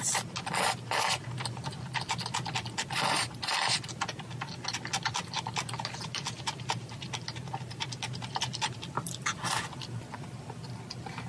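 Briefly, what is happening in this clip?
Close-miked eating of gochujang jjageuli stew with glass noodles: chewing.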